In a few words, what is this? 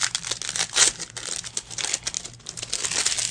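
foil wrapper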